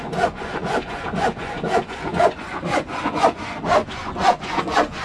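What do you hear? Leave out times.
A hand saw cutting through a new timber plank.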